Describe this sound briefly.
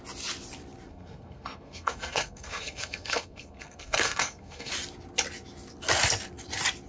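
Phone retail box being unpacked by gloved hands: rustling and sliding of cardboard and paper inserts.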